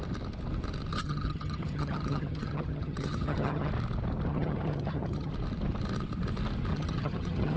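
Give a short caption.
Wind buffeting the microphone, a steady loud rumble, with the faint hum of a bicycle race going on beneath it.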